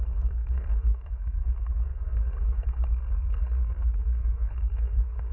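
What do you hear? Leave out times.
Ride noise from a Giant Trance 27.5 mountain bike on a dirt farm track: a loud, steady low rumble from wind and vibration on a handlebar-mounted camera, with tyre noise and scattered small clicks and rattles from the bike.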